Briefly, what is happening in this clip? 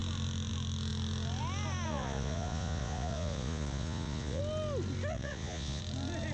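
Lifted Wheel Horse mud mower's 18 hp Vanguard V-twin engine, built with stiffer valve springs and advanced timing, running loud at a steady high speed in a mud bog.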